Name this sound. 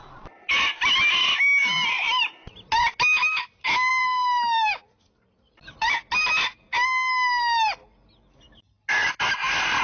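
rooster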